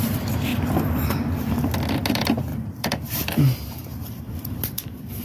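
Plastic coolant hose connector being worked onto the engine's water neck by gloved hands: rubbing and small clicks, then two sharp clicks a little after four and a half seconds in as it clips on.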